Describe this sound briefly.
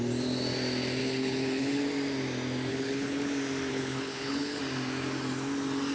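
Turbocharged Super Stock pulling tractor engine at full throttle under load on a pull.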